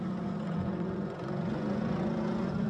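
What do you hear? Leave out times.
Radio-controlled model airplane's motor droning in flight, its pitch rising and falling as it manoeuvres.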